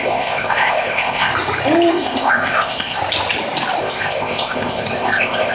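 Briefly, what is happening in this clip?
Swimming pool ambience: steady running and splashing water with faint, distant voices of people in the pool.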